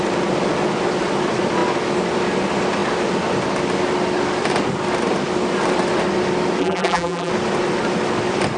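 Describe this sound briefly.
Steady drone of a passenger ferry's engines under way, heard inside the passenger cabin, with a constant hum holding one note and no change in level.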